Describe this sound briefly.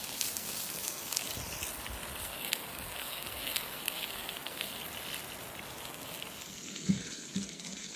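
Chicken skewers sizzling over an open wood fire.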